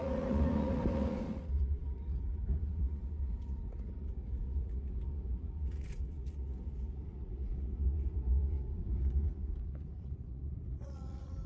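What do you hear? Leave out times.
Car ferry's engines droning with steady hum tones, over a rush of wind and water.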